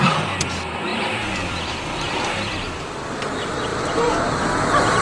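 Small hatchback car's engine running as the car pulls away from the kerb, getting louder near the end.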